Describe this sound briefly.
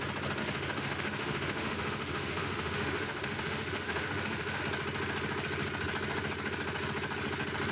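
Engine-driven organic-waste shredder running steadily under load, its small stationary engine and rotor grinding fruit waste into a wet pulp that pours from the chute. The sound stays even throughout, with no change in speed.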